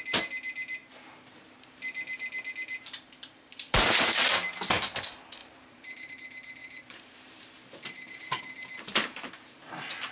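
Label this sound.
alarm clock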